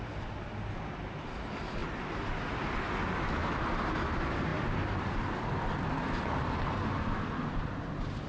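Road traffic noise from the street beside the sidewalk: a passing car's engine and tyre noise swells about three and a half seconds in and then fades, over a steady low rumble.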